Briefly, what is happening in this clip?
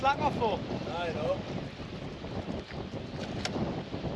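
Wind buffeting the microphone over a steady background of sea and open air.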